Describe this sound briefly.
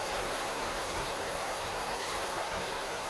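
Heavy rain falling steadily: a dense, even hiss with a few faint ticks of single drops.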